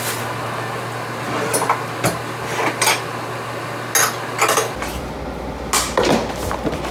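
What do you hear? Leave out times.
Scattered clinks, taps and knocks of dishes, containers and utensils handled on a kitchen counter while school lunches are packed.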